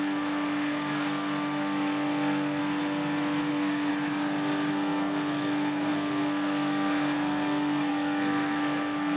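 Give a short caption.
FBST-220 milling-squaring sawmill line running: electric motors, cutter heads and sawdust-extraction fans making a loud, steady hum over a broad whirring noise.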